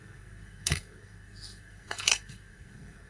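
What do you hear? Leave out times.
Sharp plastic clicks and snaps as the top shell and battery pack of a JJRC Cfly Faith (Eachine EX4) mini drone are unclipped and handled.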